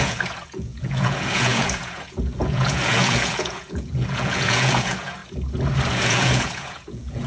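LG Turbodrum direct-drive top-loader agitating: water sloshing and swishing in the tub as the wash action reverses back and forth in short strokes, a swell about every second and a half. A low motor hum runs under most strokes.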